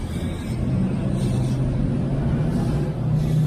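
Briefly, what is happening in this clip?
Engine of a 2012 2500HD pickup truck running as the truck pulls away, a steady low hum heard from inside the cab over road noise.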